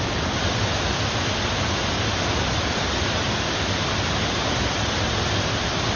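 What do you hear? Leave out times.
Steady, even rush of falling water, unbroken throughout.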